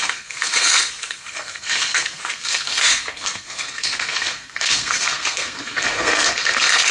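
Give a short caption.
Wrapping on a small parcel crinkling and rustling as it is unwrapped by hand.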